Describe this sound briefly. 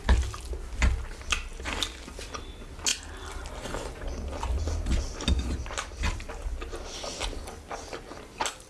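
Close-miked eating sounds: wet chewing and lip smacking of mouthfuls of rice and curry, mixed with fingers squishing rice and gravy together on the plate. The sounds come as many irregular clicks and squelches throughout.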